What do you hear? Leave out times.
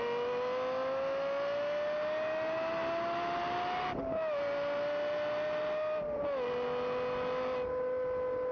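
Lexus LFA's 4.8-litre V10 engine accelerating hard in three runs, its pitch climbing and stepping down at each upshift, with stretches held at steady high revs between.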